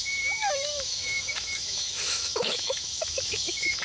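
Steady high-pitched insect chorus with short chirps and calls over it. About two and a half seconds in comes a louder short sound, followed by a run of quick pulses.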